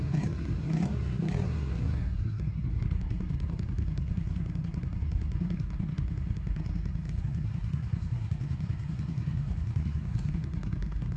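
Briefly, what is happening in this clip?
Indian bobber motorcycle's V-twin engine idling.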